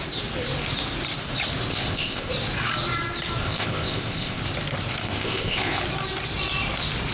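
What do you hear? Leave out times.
Insects calling outdoors.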